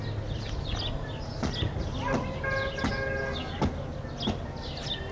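Outdoor farmyard sounds: a few sharp knocks spaced irregularly, over many small high chirps like birds. A short pitched animal-like call about three seconds in, and a thin high tone near the end.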